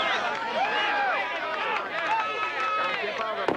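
Several people shouting and calling out over one another, some voices high and drawn out, with no clear words.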